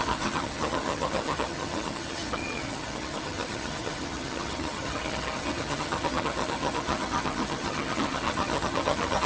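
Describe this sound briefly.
Drawing tool scratching back and forth on paper in quick, even shading strokes, laying in a dark tone.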